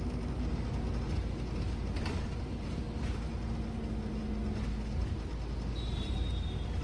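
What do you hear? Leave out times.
Scania N230UD double-decker bus under way, heard from the passenger saloon.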